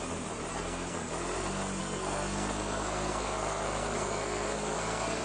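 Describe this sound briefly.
Yamaha NMAX 155 scooter's single-cylinder engine starting at once and idling.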